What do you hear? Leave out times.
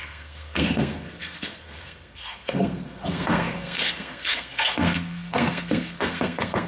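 Impact wrench spinning lug nuts off a truck's wheel hub in four short bursts, the motor's pitch bending within each. Between and after the bursts come many light metal clinks and knocks.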